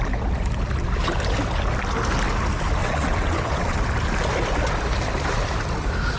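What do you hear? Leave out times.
Wind rumbling on the microphone.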